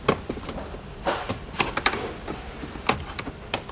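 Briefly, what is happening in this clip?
Hand tool tightening the nuts on a 12-volt copper bus bar and breaker junction: irregular metal clicks and ticks, over a steady low hum.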